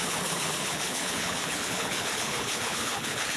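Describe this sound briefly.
Baldwin 2-8-0 Consolidation steam locomotive #734 working hard as it approaches and passes, its exhaust beating rapidly and steadily.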